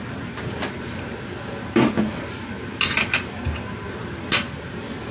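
Handling noise on the recording phone in a quiet small room: a sharp knock about one and a half seconds in, a quick run of three or four clicks a second later, and another knock near the end.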